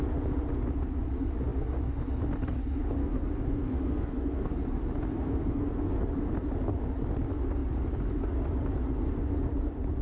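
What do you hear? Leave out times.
Wind rushing over the microphone of a racing cyclist's camera at speed: a loud, steady low rumble with no letup.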